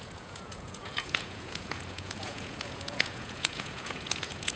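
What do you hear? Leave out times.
Low flames burning through dry pine-needle litter, crackling and popping with many sharp, irregular snaps over a steady hiss.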